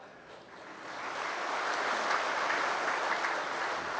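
Audience applauding, building up over the first second or so and then holding steady.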